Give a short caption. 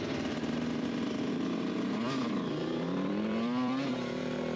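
Dirt bike engine pulling away from a stop and accelerating through the gears.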